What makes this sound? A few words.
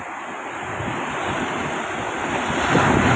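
ocean waves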